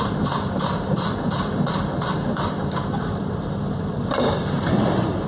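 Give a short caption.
Chef's knife slicing a red onion thinly on a wooden chopping board.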